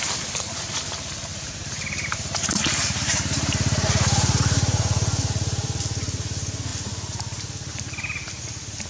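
A motor vehicle's engine passing by: a low, fast-pulsing hum that grows louder for a few seconds and then fades away. A few short high chirps sound over it.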